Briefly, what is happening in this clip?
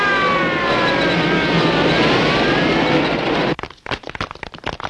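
A siren wailing.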